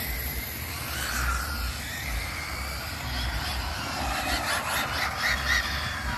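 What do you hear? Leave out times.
Radio-controlled cars racing on asphalt, their motors whining and sliding up and down in pitch as they speed up and slow through the turns.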